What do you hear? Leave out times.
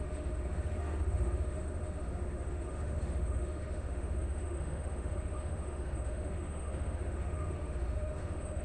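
A vaporetto water bus's engine drones steadily under way, with the hiss of its wake and wind along the hull.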